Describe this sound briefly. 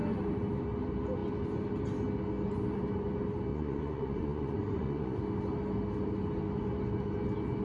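Cabin noise of a Boeing 737 MAX 8 taxiing: a steady drone from its CFM LEAP-1B engines at idle and the cabin air.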